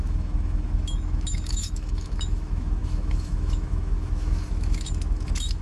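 Steel choker chains clinking and rattling against each other and the winch cable as they are hooked around beech logs, in several clusters of clinks. Under them, a steady low rumble from the LKT 81 Turbo skidder's diesel engine idling.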